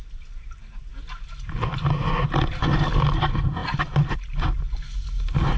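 Muddy water splashing and sloshing as a wire-mesh fish trap is worked up out of a shallow stream, over a steady low rumble; the splashing grows loud about one and a half seconds in and stays busy with short crackling splashes.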